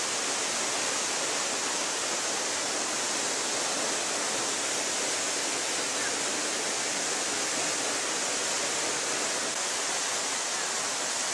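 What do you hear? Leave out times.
Waterfall rushing steadily: an even, unbroken noise of falling water that holds at the same level throughout.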